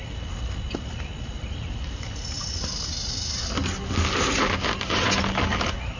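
An Audi Q7 road wheel being worked onto its hub by hand: a short cluster of knocks and scrapes between about three and a half and five and a half seconds in, over steady outdoor background noise.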